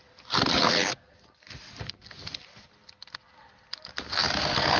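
Packing tape being ripped off a cardboard shipping case: two loud rips, one about a second in and one near the end, with small scrapes and rustling of cardboard between.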